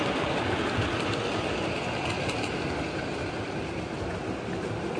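00 gauge model trains running along the layout's track: a steady rumble of wheels and motors, with faint clicks scattered through it.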